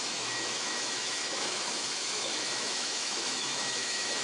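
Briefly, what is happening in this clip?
Komori Sprint single-colour sheet-fed offset press running, a steady hissing mechanical noise with a thin high whine that drops out now and then.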